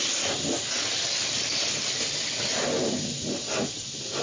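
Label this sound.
gas jet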